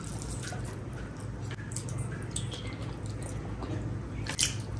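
Wet, squishy eating sounds of curry and rice, with scattered short clicks, over a steady low hum.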